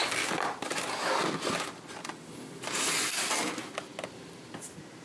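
A cardboard tablet retail box being handled and turned over in the hands, rustling and scraping in two bouts with a few light knocks.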